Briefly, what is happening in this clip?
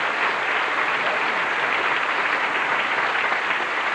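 Audience applauding steadily.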